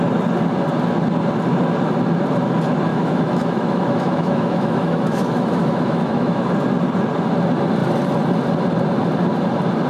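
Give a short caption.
Steady cabin noise of a Boeing 777-200 in cruise: the even rush of engines and airflow heard through the fuselage from a window seat over the wing, with a few faint steady hums in it.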